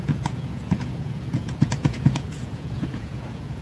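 Keys of a scientific calculator being pressed: a string of irregularly spaced taps as a sum of three amounts is entered.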